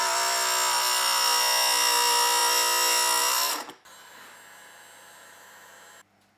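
An electric power tool's motor running at a steady pitch for about four seconds, then cutting out abruptly to a quieter steady run that stops about two seconds later. A single short click comes near the end.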